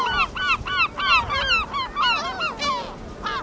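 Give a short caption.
Gulls calling.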